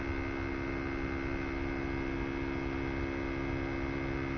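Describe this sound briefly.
Steady electrical hum made of several constant tones over a faint hiss.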